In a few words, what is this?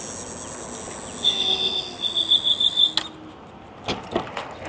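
electric scooter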